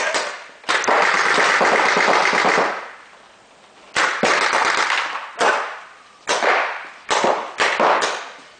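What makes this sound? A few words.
paintball marker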